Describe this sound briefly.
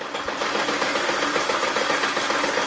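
Metal clicks and clunks of work being set in a lathe's three-jaw chuck and tightened with the chuck key.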